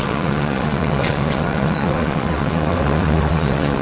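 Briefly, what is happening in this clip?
MAZ 105 articulated city bus riding along, heard from inside.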